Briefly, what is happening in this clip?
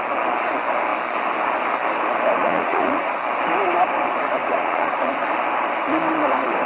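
Shortwave radio broadcast of speech in Shan playing through a Tecsun PL-600 receiver's speaker, set to narrow bandwidth. The voice sits under steady static hiss and sounds muffled, with the high end cut off.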